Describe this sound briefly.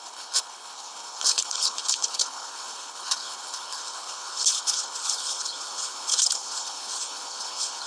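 Irregular sharp taps and small rattles as a great spotted woodpecker pecks and scrabbles at sunflower seeds on a window feeder's plastic seed tray, over a steady faint hiss.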